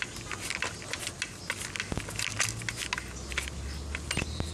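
A Phillips screwdriver turning a screw out of a metal bracket: a run of irregular small clicks and scrapes, a few a second, with a couple of duller knocks about two seconds in and near the end.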